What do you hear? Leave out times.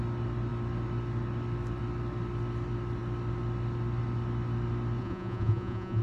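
Steady machine hum, a low drone with a few fainter higher tones, like a fan or air-conditioning unit running.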